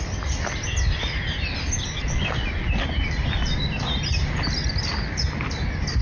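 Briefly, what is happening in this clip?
Several small birds singing and chirping all through, over a steady low rumble. A few dull low thumps stand out.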